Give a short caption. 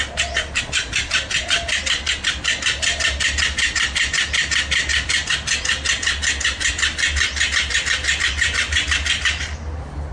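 Electric flopping-fish cat toy, a plush fish with a small motor inside, thrashing against a wooden table.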